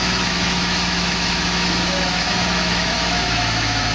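Suzuki F8B three-cylinder carburetted engine of a Maruti 800 / Suzuki Mehran idling steadily, held at a raised idle of about 1300 rpm while the carburettor's air-fuel mixture is set.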